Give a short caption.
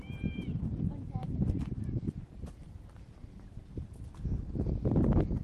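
Indistinct voices over a low rumbling noise on a phone microphone while walking outdoors.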